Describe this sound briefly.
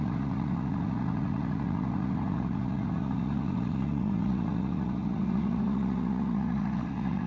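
McLaren 570GT's twin-turbo V8 idling steadily after a cold start.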